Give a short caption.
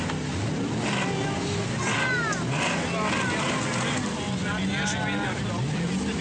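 Several stock-car engines revving hard together, their pitch rising and falling again and again as the cars accelerate and lift off.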